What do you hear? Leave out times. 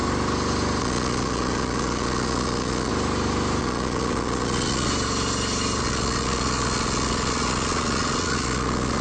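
An engine running steadily.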